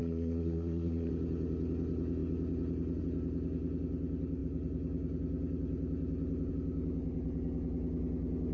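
2016 Ford Mustang GT's 5.0-litre V8 idling steadily at about 1,000 rpm through a Roush aftermarket exhaust with an X-pipe. The upstream oxygen sensors have just been replaced, and the owner no longer hears the miss.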